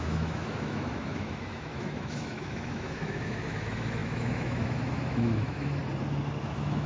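Diesel engine of a small city bus running as it pulls along the curb at a bus stop, over steady road-traffic noise. A short hiss about two seconds in.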